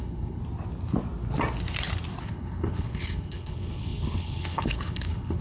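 Loose bolts rattling inside a BMW 335i E93's Mfactory limited-slip differential as the removed unit is shaken by hand: a dozen or so sharp, irregular metallic clinks. The rattle is the loose-internal-bolt fault that Mfactory's voluntary recall covers.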